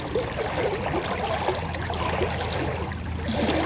Court-St.-Étienne, Belgique - River L'Orne
A river called l'Orne, in a pastoral landcape.